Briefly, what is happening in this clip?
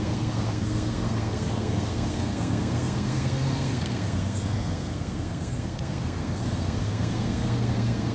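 A steady low mechanical drone, like a distant engine, wavering slightly in strength, with faint short high chirps scattered over it.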